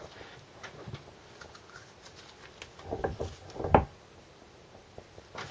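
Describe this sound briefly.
Knocks and clinks of a large steel socket and a small aluminium seal housing being handled and set in place on a wooden block under an arbor press.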